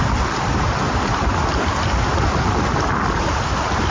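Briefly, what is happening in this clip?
Gusting wind buffeting the microphone.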